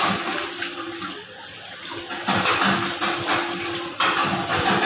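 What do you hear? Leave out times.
Water sloshing and splashing in a plastic tub as a ceramic floor tile is dipped and soaked in it, in two long stretches with a short lull between.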